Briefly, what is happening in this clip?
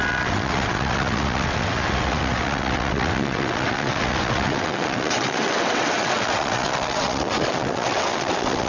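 Train passing close by at speed: a loud, steady rush and rumble of wheels on rail.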